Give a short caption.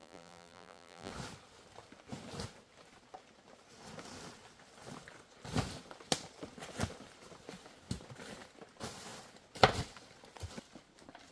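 Irregular crinkling, rustling and light knocks.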